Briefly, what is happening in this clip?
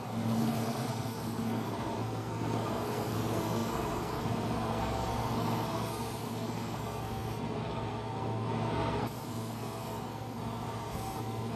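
Compressed-air paint spray gun hissing in long passes as paint goes onto the car body.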